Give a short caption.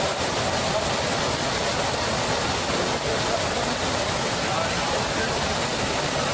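KÜNDIG Uniq-S edge sander running with its dust extraction drawing air: a constant, even rushing noise.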